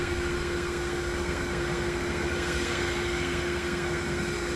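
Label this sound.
laser cutter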